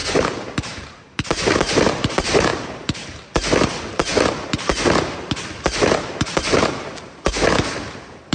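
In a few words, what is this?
fireworks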